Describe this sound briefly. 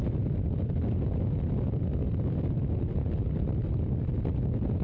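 Motorcycle cruising at a steady speed: engine, road and wind noise merge into an even, dull low rumble that never changes.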